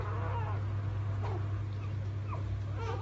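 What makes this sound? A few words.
puppy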